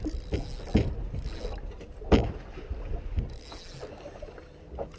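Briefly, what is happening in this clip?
Water lapping against a small fishing boat's hull, with wind on the microphone and a few sharp knocks.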